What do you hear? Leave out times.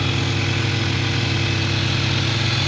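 A motorboat's engine running steadily, heard from on board.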